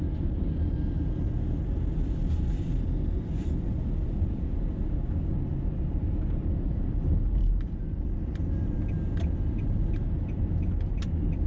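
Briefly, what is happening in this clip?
A car driving on a city road, with a steady low rumble of engine and tyre noise and a few faint clicks now and then.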